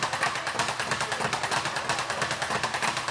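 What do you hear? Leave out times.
Leather speed bag punched in a fast, unbroken rhythm, rebounding off the wooden platform board in a rapid rattle of impacts.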